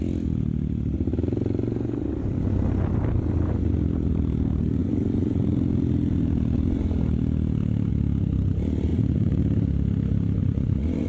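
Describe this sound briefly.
Off-road dirt bike engines running steadily while riding along a rocky, muddy trail, the pitch rising and falling a little with the throttle.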